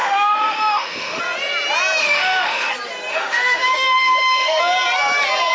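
High voices singing kiyari, the Suwa festival work chant, in long drawn-out, wavering notes over crowd noise. Several voices overlap.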